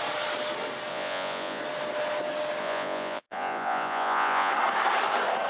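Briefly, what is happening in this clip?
Diesel locomotive at the rear of a BNSF coal train passing close and moving off: its engine runs with a steady whine over wheel and rail noise.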